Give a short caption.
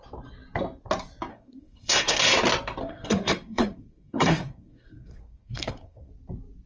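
Handling noises from opening a trading-card box: a metal tin lid lifted off, and a small cardboard card box taken out of a foam insert and handled, with scattered taps, knocks and scraping.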